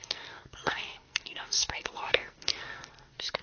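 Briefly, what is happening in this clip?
Soft close-up whispering with several short hissing spritzes from a plastic trigger spray bottle.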